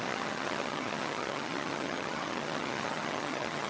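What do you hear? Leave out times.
Steady rush of air-conditioning and blower fans on a standing Amtrak Acela trainset, with a constant low hum that fades in and out.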